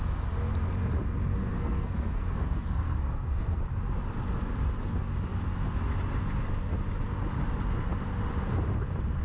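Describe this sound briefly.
Motor vehicle on the move, heard from an on-board camera: a steady low engine drone with road and wind noise on the microphone.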